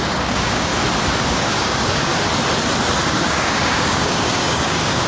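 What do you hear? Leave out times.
Steady rush of water from a waterfall and the rapids of the rocky mountain stream below it, a dense, even hiss.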